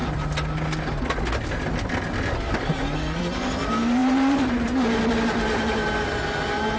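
Peugeot 306 rally car's engine heard from inside the cabin on a gravel stage. It holds steady, eases off about one and a half seconds in, then revs up hard again about three and a half seconds in and climbs once more near the end. Sharp ticks of gravel hit the car throughout.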